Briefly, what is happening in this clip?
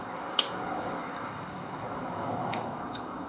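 Eating sounds: a metal spoon clinking now and then against the bowl.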